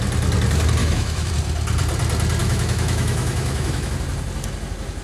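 Auto-rickshaw engine idling with a steady low hum, loudest about half a second in, then gradually growing fainter.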